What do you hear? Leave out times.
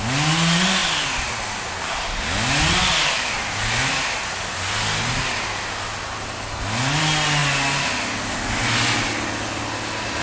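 Chainsaw idling and revved repeatedly, the engine note rising and falling back to idle in about eight short bursts.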